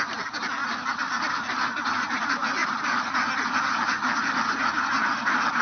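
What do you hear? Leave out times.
A large flock of domestic ducks quacking all at once, a continuous dense din of many overlapping calls.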